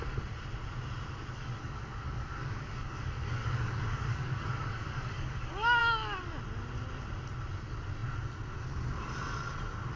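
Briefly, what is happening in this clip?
Steady low rumble of wind and a motorboat's engine.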